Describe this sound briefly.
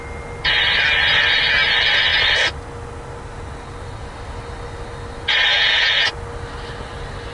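Railroad scanner radio.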